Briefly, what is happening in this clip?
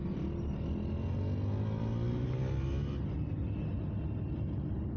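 Car interior noise while driving on a wet road: a steady engine and road rumble with tyre noise.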